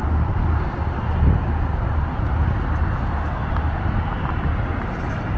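Steady road traffic noise from a busy multi-lane road, with a low wind rumble on the microphone.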